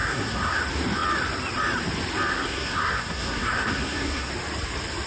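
A faint run of short, harsh animal calls, about two a second, which stops about four seconds in.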